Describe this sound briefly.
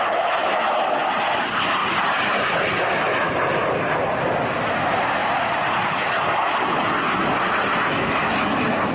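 Continuous loud jet noise from General Dynamics F-16 Fighting Falcons, each powered by a single turbofan, at takeoff power as they climb out one after another. The noise holds steady with slow shifts in pitch as each jet passes.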